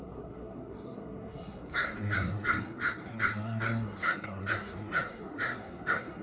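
A crow cawing in a quick, regular run of about fourteen caws, a little over two a second, starting about one and a half seconds in.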